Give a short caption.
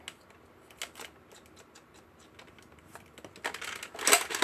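Plastic clicks and knocks of a Buzz Bee Air Warriors Stryker Force foam-dart blaster being handled and loaded.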